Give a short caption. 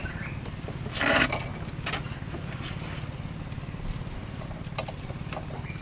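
A steady, high-pitched insect drone runs throughout.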